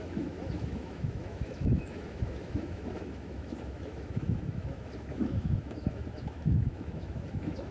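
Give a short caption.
Wind buffeting a camcorder's microphone in uneven low gusts.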